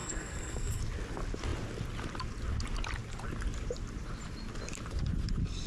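Footsteps wading through shallow river water, sloshing irregularly, with scattered small knocks, the sharpest about five seconds in.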